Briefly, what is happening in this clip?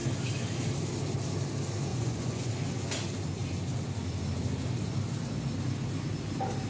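Porang tuber washing machine running: a steady hum from the motor-driven brush rollers, with hissing water from the spray nozzles over the tubers.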